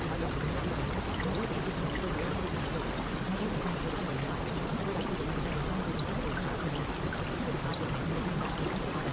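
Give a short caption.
Steady rushing water that runs on without a break, with faint scattered drip-like ticks over it.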